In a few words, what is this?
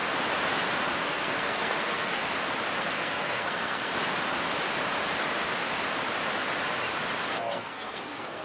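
ocean surf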